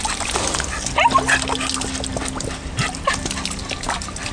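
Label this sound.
dog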